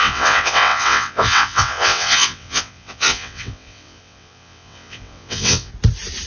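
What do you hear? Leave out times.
Paper stickers being peeled off their backing sheet and pressed onto a planner page: short crackly peels and paper rustling in several bursts, with light taps, broken by a few brief pauses.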